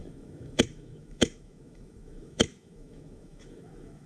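Three single semi-automatic shots from a Krytac MK18 airsoft rifle running an HPA Wolverine Gen 2 engine, each a short sharp crack; the second follows the first after about half a second and the third comes about a second later.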